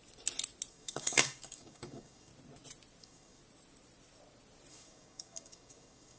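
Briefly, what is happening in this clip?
Small plastic clicks and scrapes of a USB OTG card reader and flash drive being handled and pulled apart.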